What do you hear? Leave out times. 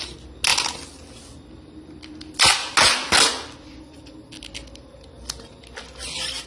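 Clear plastic wrap crackling and crinkling in short, sharp spurts as it is handled and pressed around a kraft paper envelope, some in quick runs of two or three.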